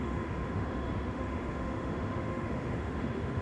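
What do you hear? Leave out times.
Steady drone of running machinery in a ship's engine room, with several constant hum and whine tones.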